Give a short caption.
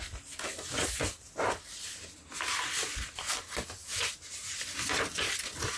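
Paper pages of a handmade hardcover junk journal being turned and handled: a run of short, crisp rustles and crinkles, one after another.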